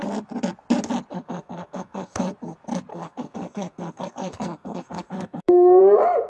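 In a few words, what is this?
hyena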